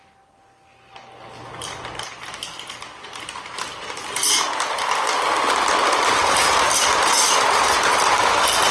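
A 1980s Lionel Nickel Plate Special O-gauge toy train, a 4-4-2 steam-style locomotive with freight cars, running on plastic-based FasTrack: a whirring motor and gears with the rattle and clicks of the wheels on the track. It grows louder from about a second in and is loudest over the last few seconds, with sharp clicks now and then.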